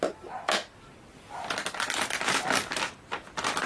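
Clicks and plastic clatter from handling a clear acrylic hinged stamping platform as it is closed up: two sharp knocks in the first second, then a quick run of small clicks and rustles.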